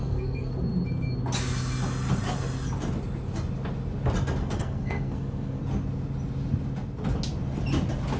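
Isuzu Erga city bus's four-cylinder diesel idling steadily while stopped, with a loud compressed-air hiss lasting about a second starting about one and a half seconds in, scattered clicks and knocks, and a second short air hiss near the end.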